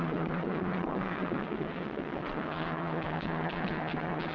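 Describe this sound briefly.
Car engines revving up as cars pull away and drive off at speed.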